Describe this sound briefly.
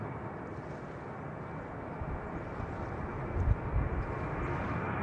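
Boeing 747's four turbofan engines at takeoff thrust on the takeoff roll: a broad, steady jet noise that grows louder throughout.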